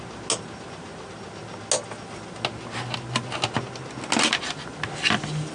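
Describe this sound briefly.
Scattered sharp clicks and taps of hands handling a plastic set-top box that won't power on, from its buttons, switch and case being pressed and set down, with softer rustling and scraping between them.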